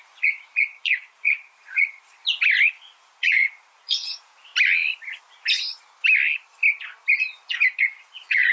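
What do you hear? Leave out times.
California thrasher singing.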